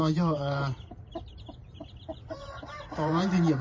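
Black hen clucking in two drawn-out calls, one over the first second and one over the last second.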